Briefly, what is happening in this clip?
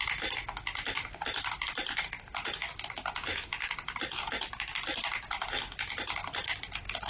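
Fast, continuous typing on a Royal Kludge RK71 mechanical keyboard fitted with Feker Panda switches, a rapid stream of key clicks and clacks.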